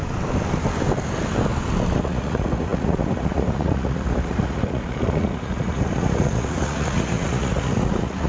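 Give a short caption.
Wind buffeting the microphone over road and traffic noise while riding a motorbike along a city street.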